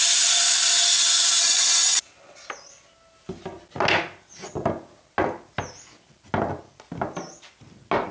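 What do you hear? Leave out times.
Bandsaw running and ripping a pallet-wood board lengthwise: a steady hiss of the blade cutting over a steady motor hum.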